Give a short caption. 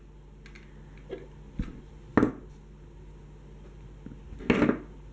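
Hands handling a small ring of glass seed beads and its nylon beading thread: a few short rustles and scrapes.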